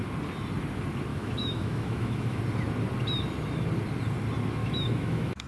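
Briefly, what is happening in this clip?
Steady low rumble of distant traffic under an outdoor field recording.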